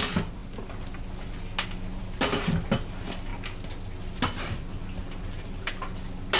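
Long metal spatula and ladle knocking and scraping against a large aluminium cooking pot as gravy is stirred into a big batch of mutton curry, in irregular clanks over a low steady hum.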